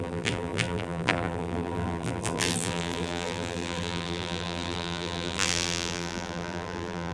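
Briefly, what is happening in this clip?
Water runs briefly from the faucet of an M7 railcar restroom's combined dryer, faucet and soap unit.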